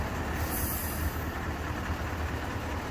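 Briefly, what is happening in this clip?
Mercedes-Benz SK 2544 tipper's V8 diesel engine running steadily while the hydraulic tipping body is raised.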